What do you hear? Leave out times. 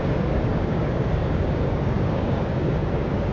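Wind buffeting the microphone over breaking surf, with the low steady hum of boat engines underneath.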